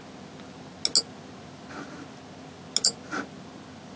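Two faint computer mouse clicks about two seconds apart, each a quick press-and-release pair.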